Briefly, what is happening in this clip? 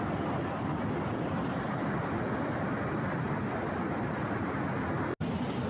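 Fast mountain river rushing over boulders in white-water rapids, a steady loud rush of water.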